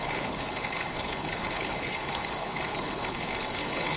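Steady low background hiss with no speech, broken by a faint click or two a little over a second in.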